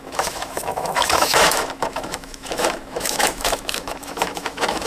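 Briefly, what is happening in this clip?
Packaging being handled as a small drone is worked out of its box.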